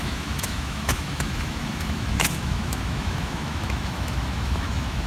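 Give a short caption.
Outdoor background noise picked up by a phone while walking: a steady low rumble with a light hiss, broken by a few sharp clicks.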